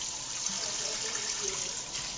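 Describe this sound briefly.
Kitchen faucet running into a plastic bowl in the sink while a hand swishes shrimp around in the water to rinse them.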